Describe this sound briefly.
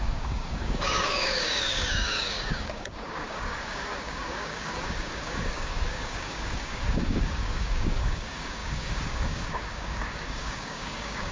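Wind buffeting the microphone with a steady low rumble, broken by a few sharp clicks.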